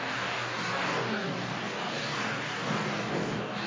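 Radio-controlled 4WD buggies running around an indoor carpet track, a steady mix of motor and tyre noise, with people talking over it.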